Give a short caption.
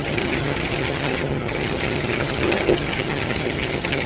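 Steady wet-road and engine noise heard from inside a car on a highway in rain, with a constant low hum.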